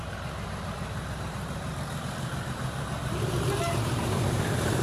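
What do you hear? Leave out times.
Diesel locomotive engine sound running steadily, as for a Class 37.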